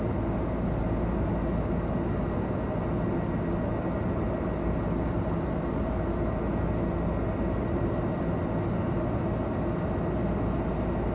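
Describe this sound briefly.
Steady airliner cabin noise after takeoff: the constant drone of jet engines and rushing air heard from inside the cabin, with a few steady hum tones.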